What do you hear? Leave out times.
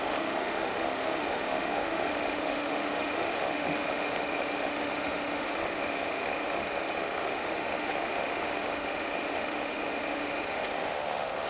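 Honda HS970 TS tracked snowblower's single-cylinder petrol engine running steadily under load while the machine clears and throws snow, its pitch shifting slightly now and then.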